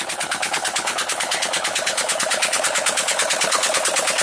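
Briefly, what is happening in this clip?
Single-cylinder Petter diesel engine running steadily under load, driving a tube-well pump by belt, with a rapid, even firing beat.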